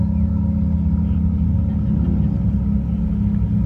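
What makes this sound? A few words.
car engine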